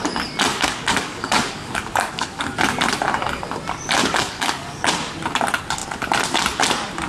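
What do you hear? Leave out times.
Flamenco footwork by a group of dancers in heeled shoes.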